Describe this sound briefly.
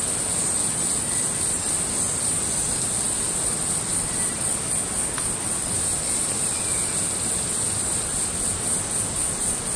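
Steady, high-pitched trilling of insects in chorus, unbroken throughout, with a fast pulsing to it in places.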